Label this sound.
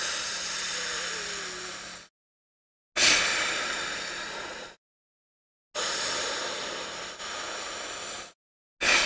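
breathing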